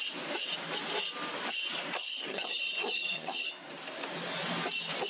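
Hand-lever metal shear cutting and handling blanks of old saw-blade steel: a run of irregular sharp metal clanks and clinks, several a second, over a steady hiss.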